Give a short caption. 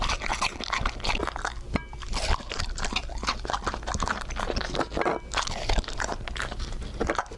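Golden retriever chewing and eating food, a dense run of quick clicks throughout.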